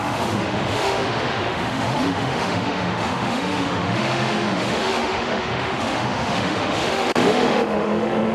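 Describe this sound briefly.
Grave Digger monster truck's supercharged V8 revving hard, its pitch rising and falling again and again over a loud, dense noise.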